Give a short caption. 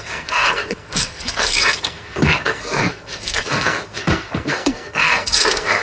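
Two men sparring in boxing gloves: irregular dull punches and glove impacts mixed with heavy panting breaths.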